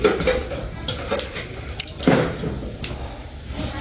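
A few sharp knocks and bumps of bowls and kitchenware being handled, the loudest a thump a little over two seconds in.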